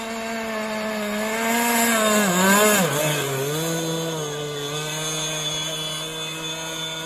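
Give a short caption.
26cc two-stroke petrol engine of a radio-controlled inshore racing boat running flat out.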